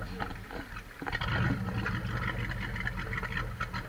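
Motorboat engine running with a low, steady hum, with water splashing and crackling above it.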